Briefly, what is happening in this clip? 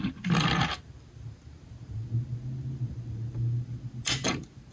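Toy packaging being opened by hand.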